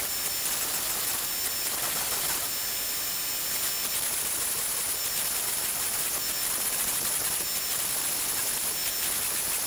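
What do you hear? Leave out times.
Shapeoko XXL CNC router's trim-router spindle running at speed and cutting Baltic birch plywood.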